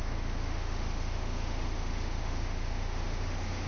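Backhoe loader's diesel engine running steadily close by, over the rush of fast-flowing floodwater.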